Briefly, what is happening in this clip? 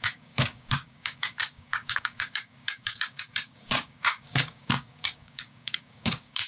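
Plastic Lego-compatible building bricks clicking and snapping as they are pressed together and fitted into place by hand.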